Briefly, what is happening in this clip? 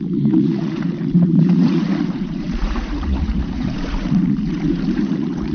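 Underwater ambience: a muffled, low rumble of moving water that swells and eases, with faint scattered clicks.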